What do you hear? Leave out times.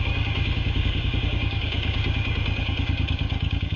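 Honda NC750X's parallel-twin engine running under way on a dirt track.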